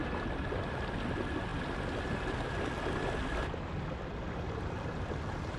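Water rushing and splashing along the hull and wake of a kayak running at near full throttle, about 4.8 mph, under a Torqeedo Ultralight 403 electric outboard. A thin steady high whine sits over the rush and cuts off abruptly about three and a half seconds in.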